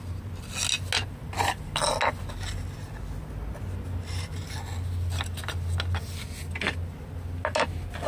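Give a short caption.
Wooden spoons knocking and scraping on a stone tile floor as they are picked up and set down.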